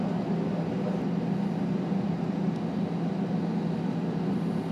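Jet airliner cabin noise while taxiing: a loud, steady rumble with a strong low hum.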